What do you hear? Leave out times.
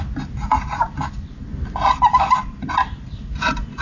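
Marker pen writing on the lid of a metal paint tin: a long run of short scratchy strokes, letter by letter, with brief pauses between words.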